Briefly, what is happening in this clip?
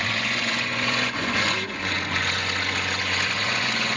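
Heavy off-road trial truck's engine running under load as the truck crawls over a steep mound, its pitch stepping a couple of times, with a steady hiss above it.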